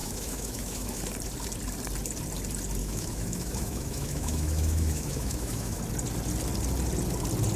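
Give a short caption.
Garden water fountain pouring a steady stream from its spout into the basin, a continuous trickling splash.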